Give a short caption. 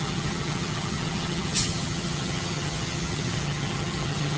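Motor vehicle engine and road noise while driving: a steady hum whose pitch shifts a couple of times, with a few sharp knocks scattered through.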